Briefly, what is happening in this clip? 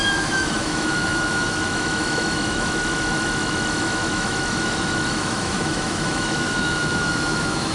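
Boeing 767-400 jet engine heard from inside the cabin during final approach and landing.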